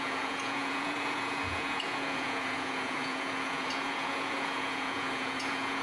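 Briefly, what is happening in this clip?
Electric hand mixer on its stand running steadily at a constant speed, its beaters whipping egg-and-sugar sponge cake batter in a plastic bowl, with an even motor hum.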